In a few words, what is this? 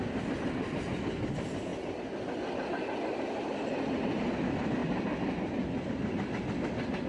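freight train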